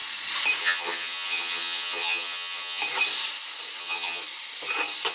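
Chopped tomatoes frying and sizzling in hot oil with onions in a metal pan, while a steel spoon stirs them, clinking and scraping against the pan again and again.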